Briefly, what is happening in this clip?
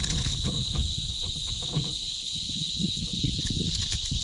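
Steady, shrill insect chorus droning without a break, with a low rumble underneath and a few short clicks scattered through.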